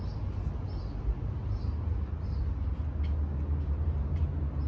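Low rumble of wind and handling noise on a phone's microphone as it is carried through the garden, with a faint high chirp that repeats every half second to a second.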